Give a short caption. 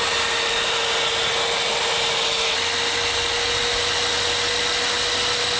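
Skil circular saw cutting a thin seam groove along a wooden deck plank, its motor holding one steady note under the noise of the blade in the wood.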